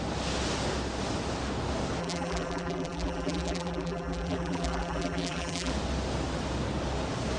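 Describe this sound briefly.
Steady rush of wind and sea water around a motorboat at sea, with wind buffeting the microphone and a faint steady hum underneath.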